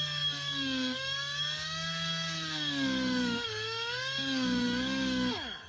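Hand-held power cutting tool running at high speed, its whine wavering in pitch as the bit cuts a slot through the cooler's plastic wall, then winding down near the end.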